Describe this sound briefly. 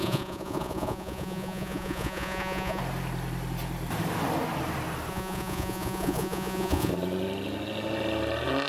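Jaguar F-Type R's supercharged V8 through its quad exhaust, revving with pitch swinging up and down.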